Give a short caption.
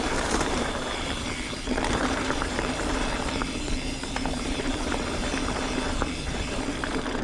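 Full-suspension mountain bike, a Canyon Neuron on Maxxis Forekaster 29x2.20 tyres, ridden over rough, rocky ground: continuous tyre noise with rattles and knocks from the bike, and wind rumble on the action camera's microphone.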